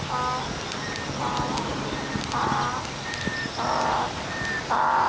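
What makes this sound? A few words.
animal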